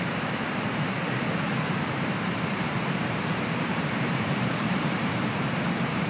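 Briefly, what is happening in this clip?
Steady rushing beach ambience: an even, unbroken noise of wind and sea air at the shore, with no distinct sounds standing out.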